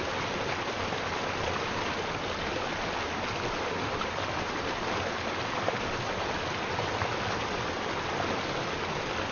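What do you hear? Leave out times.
River water flowing: a steady, even rush of water with no let-up.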